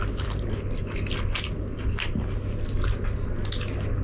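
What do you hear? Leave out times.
Close-miked chewing and biting of people eating a meal, with irregular sharp mouth clicks.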